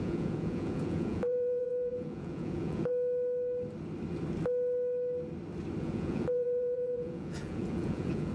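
Steady cabin and engine noise of a Boeing 737-800 taxiing. Four short pitched tones ring out over it at even intervals of about a second and a half, each starting sharply and fading within a second.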